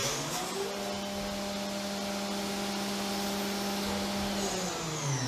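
CNC mill spindle spinning up, running at a steady whine, then winding down in pitch near the end, over the hiss of flood coolant spraying. A number 30 drill is boring a hole through a 6061 aluminium block.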